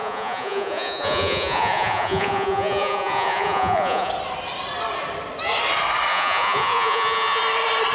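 Live court sound of a basketball game in an arena: the ball bouncing and sneakers squeaking on the hardwood, under a mix of voices from players, bench and crowd. The voices become louder and more raised a little before six seconds in, as the home side scores.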